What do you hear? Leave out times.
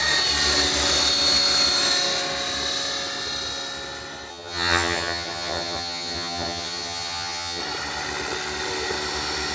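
Align T-Rex 600E electric RC helicopter in flight: the steady high whine of its motor and gears over the whoosh of the rotor blades.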